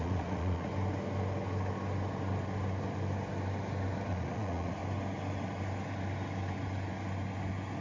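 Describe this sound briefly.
Rice combine harvester's engine running steadily under load, with the clatter of its cutting and threshing mechanism as it harvests standing rice.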